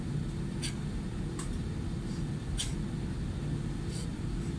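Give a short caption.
Airbus A320 cabin noise while taxiing on the ground: a steady low rumble from the engines at low power with a constant hum.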